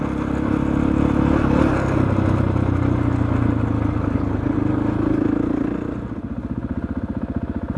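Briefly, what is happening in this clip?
Enduro dirt bike engine running as the bike rides at low speed over rough dirt track.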